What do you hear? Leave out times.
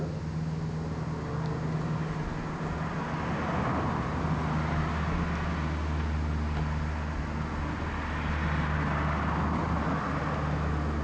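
A steady low mechanical hum.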